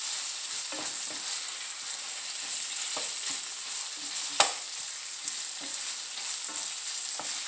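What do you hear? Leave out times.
Ground sausage and diced potatoes sizzling in a frying pan as a wooden spoon stirs and scrapes through them, with scattered knocks of the spoon against the pan.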